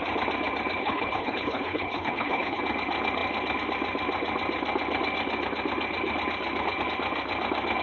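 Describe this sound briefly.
Boat's outboard motor idling steadily, with a steady high whine over it.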